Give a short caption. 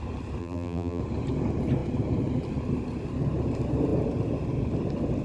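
City bus engine idling, a steady low hum that grows as the bus gets near.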